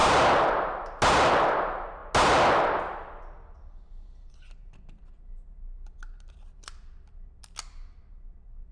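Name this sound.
pistol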